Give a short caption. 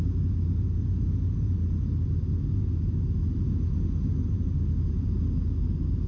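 Dynamic WT9 light aircraft's engine and propeller droning steadily, heard inside the cockpit in flight, with a deep, even low hum and no change in power.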